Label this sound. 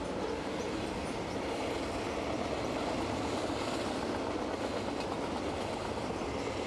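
freight train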